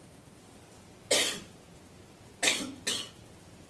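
A man coughing three times: one cough, then a quick double cough about a second and a half later.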